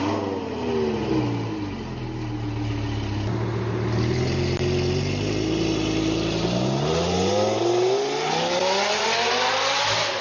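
Lamborghini Gallardo V10 revving up sharply just after the start, with the revs falling back over a couple of seconds and holding steady while the car pulls away. The revs rise again in the last few seconds as it accelerates off.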